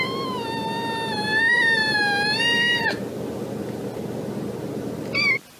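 A kitten meowing: one long, drawn-out meow lasting about three seconds, then a short, higher meow near the end.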